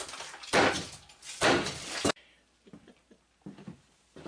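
Three loud hammer blows breaking cinder blocks, a little under a second apart. The sound cuts off abruptly a little past two seconds in, leaving only faint sounds.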